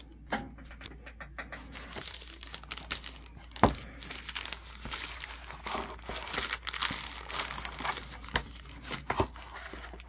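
Paper and plastic packaging crinkling and rustling as a device's wrapping and its molded pulp tray are handled, with scattered small clicks. A sharp knock about three and a half seconds in is the loudest sound, and there are two lighter knocks near the end.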